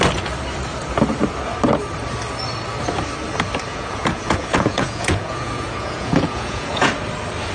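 A screwdriver clicking and knocking against the hard plastic of a BMW X3 door trim panel as the handle area is worked on: sharp, irregular clicks, with a quick run of about five a little past the middle.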